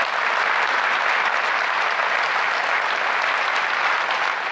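Audience applauding: dense, many-handed clapping that eases off slightly toward the end.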